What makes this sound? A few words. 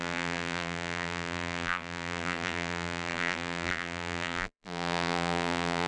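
stream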